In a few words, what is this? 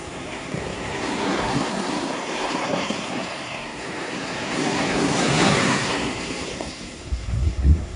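ocean waves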